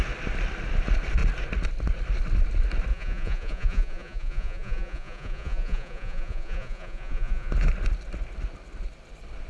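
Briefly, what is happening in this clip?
Mountain bike descending a rough dirt trail: a steady low rumble of wind buffeting the microphone, with the bike rattling and knocking over bumps and the tyres hissing on the loose dirt.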